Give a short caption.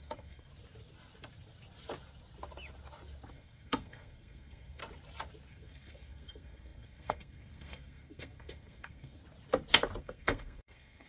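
Split bamboo slats knocking and clacking against each other as they are woven into a bamboo door panel: scattered sharp knocks.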